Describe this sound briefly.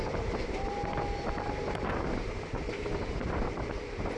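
Passenger train running at speed, heard from an open carriage window: the steady noise of wheels on the rails with many sharp clicks and rattles, and wind buffeting the microphone.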